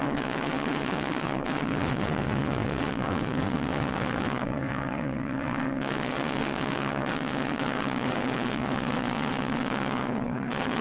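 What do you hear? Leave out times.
Fighter plane's piston engine droning steadily.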